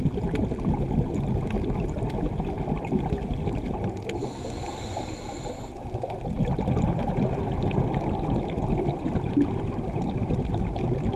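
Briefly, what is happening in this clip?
Scuba diver breathing through a regulator underwater.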